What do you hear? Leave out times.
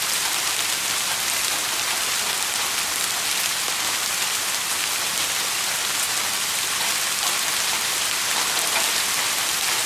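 Steady rain falling on a surface: an even hiss of rainfall with the patter of individual drops landing close by.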